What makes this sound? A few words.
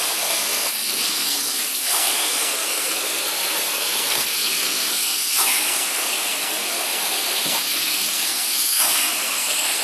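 carpet extractor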